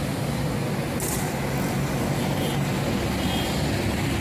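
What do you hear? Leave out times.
Street traffic.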